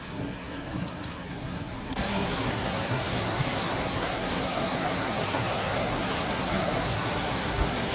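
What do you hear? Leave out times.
Rain falling.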